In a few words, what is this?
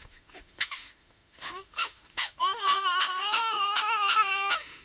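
squeaky shoes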